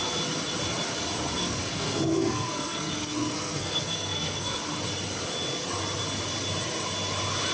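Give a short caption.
Steady machine noise of a running plastic sheet extrusion line: drive motors and cooling fans giving an even hiss with a thin, steady high whine.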